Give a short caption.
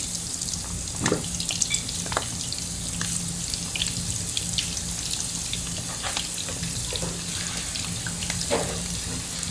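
Breaded jumbo shrimp deep-frying in a commercial fryer: a steady sizzle of bubbling oil over a low hum, with a few sharp metal clinks now and then.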